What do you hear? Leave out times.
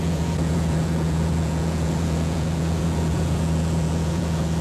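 Piper PA-28's piston engine and propeller droning steadily in cruise, heard inside the cabin. The pitch holds even.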